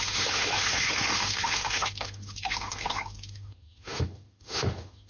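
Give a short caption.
Water running steadily from a tap onto a plate of cut beef tail pieces as they are rinsed by hand.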